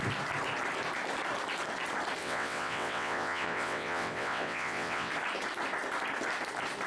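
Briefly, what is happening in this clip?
A small audience applauding steadily, a dense patter of many hands clapping.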